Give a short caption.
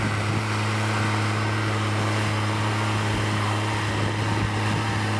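Tractor's diesel engine running steadily under load while it pulls a disc plough through soil.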